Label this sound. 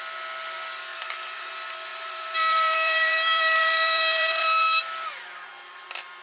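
router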